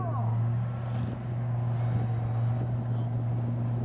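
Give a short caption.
Dodge Ram pickup truck's engine held at steady high revs while the truck churns through a mud bog, its pitch staying level.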